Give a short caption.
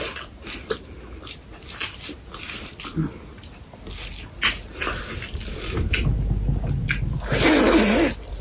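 Close-miked eating: a person chewing and smacking mouthfuls of rice and curry eaten by hand.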